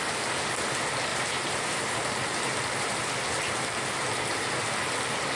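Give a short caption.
Steady rain falling on a concrete yard, the even hiss and patter of a downpour.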